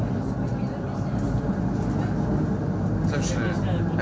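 Steady low rumble of an ER9-series electric multiple unit running, heard from inside a passenger car. A voice comes in near the end.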